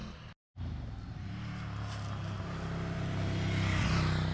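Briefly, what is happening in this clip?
Ducati Scrambler Cafe Racer's air-cooled 803 cc L-twin engine and exhaust as the bike rides past on the road. The revs climb and drop back through gear changes.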